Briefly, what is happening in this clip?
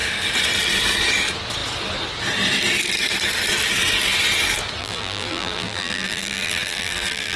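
A curved carving blade shaving long curls from a board as it hollows it out.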